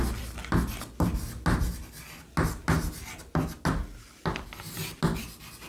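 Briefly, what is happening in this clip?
Handwriting.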